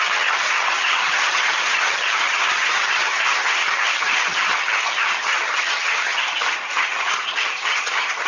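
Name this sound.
audience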